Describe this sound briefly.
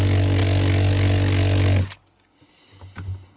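Cordless drill running at a steady speed.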